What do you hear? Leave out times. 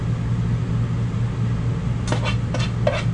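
Spoon scraping and clinking against a saucepan as apple filling is spooned out onto pie dough.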